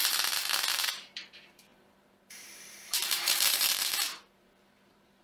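Electric arc welding on thin-wall steel box section: two short crackling bursts of a little over a second each, a couple of seconds apart, typical of tack welds.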